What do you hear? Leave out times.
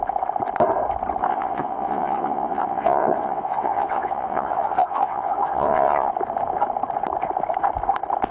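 Sound recorded underwater on a reef.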